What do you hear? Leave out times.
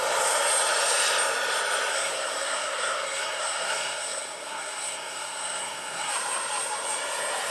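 Turbine-powered radio-controlled Bell 412 scale model helicopter in flight: a steady high turbine whine over rotor and engine noise.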